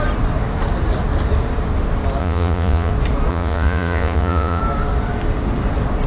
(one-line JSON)
{"title": "P.º de Los Quetzales, San Isidro, León, Gto., Mexico - A Wednesday afternoon at San Isidro Park.", "date": "2021-08-25 19:11:00", "description": "I made this recording on August 25th, 2021, at 7:11 p.m.\nI used a Tascam DR-05X with its built-in microphones and a Tascam WS-11 windshield.\nOriginal Recording:\nType: Stereo\nUn miércoles por la tarde en el Parque San Isidro.\nEsta grabación la hice el 25 de agosto de 2021 a las 19:11 horas.", "latitude": "21.10", "longitude": "-101.65", "altitude": "1801", "timezone": "America/Mexico_City"}